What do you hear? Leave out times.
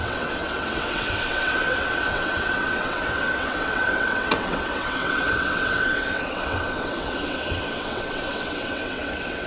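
TESVOR X500 robot vacuum running on carpet: the brushless suction motor and brushes make a steady whir with a steady high whine over it.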